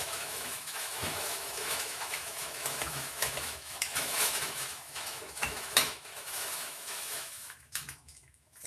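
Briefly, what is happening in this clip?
Plastic and cardboard toy packaging being handled and pulled apart: steady rustling and crinkling with frequent sharp clicks and knocks as a toy car is worked free.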